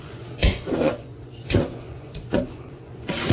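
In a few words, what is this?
knife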